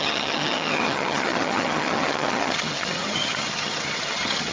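Light rain falling, a faint steady hiss of drops with a few soft ticks. It turns a little quieter a little under three seconds in.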